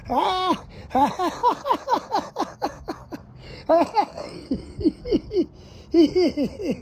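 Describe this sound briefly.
A man laughing hard: long runs of quick, short 'ha' syllables, each dropping in pitch, broken by brief pauses for breath.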